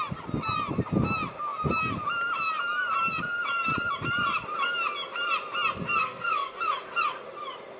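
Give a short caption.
A flock of geese honking continuously.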